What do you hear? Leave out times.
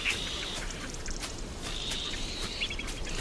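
Wild animal calls.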